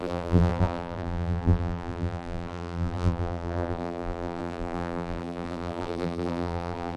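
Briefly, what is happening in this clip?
Wind buffeting the microphone over sea waves washing against the rocks.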